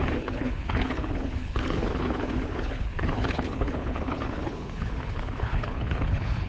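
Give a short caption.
Mountain bike, an Intense Recluse, descending a rough dirt and gravel trail: tyres rumbling and crunching over the ground with frequent clatters as the bike rattles over bumps and stones, and wind buffeting the helmet camera's microphone.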